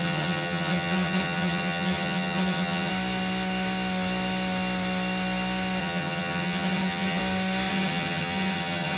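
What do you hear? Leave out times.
Echo 22cc two-stroke brush cutter engine revved up to full throttle and held there.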